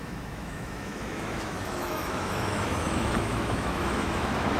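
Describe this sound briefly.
Street traffic noise with a tram approaching over street track.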